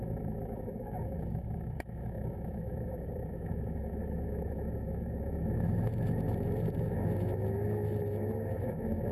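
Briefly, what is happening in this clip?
Can-Am ATV's engine and running gear heard from a camera mounted by the front shock: a few faint clicks.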